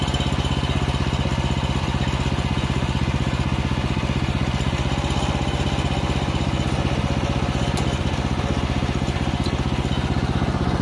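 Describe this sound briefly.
Woodland Mills HM126 bandsaw mill with its 14 hp gas engine running steadily as the band blade cuts along a Douglas fir cant.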